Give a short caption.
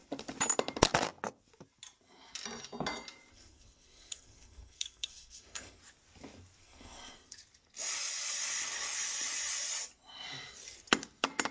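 Metal tools clinking and scraping against a motorcycle's front brake caliper while its pistons are turned and cleaned, with rag rubbing between the knocks.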